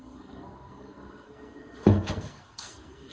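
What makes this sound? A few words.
tire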